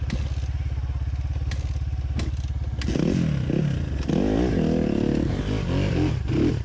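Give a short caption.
Dirt-bike engines on a rocky trail climb: a steady low running throughout.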